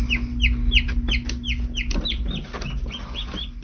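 Newly hatched chicks peeping inside an incubator: short, high, downward-sliding peeps, about three or four a second, over a steady low hum, fading out near the end.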